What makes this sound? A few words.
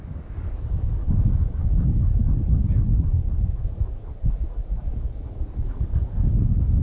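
wind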